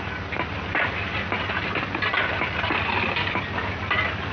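Scattered sharp knocks and clinks, irregularly spaced a second or less apart, over the steady low hum of an old film soundtrack.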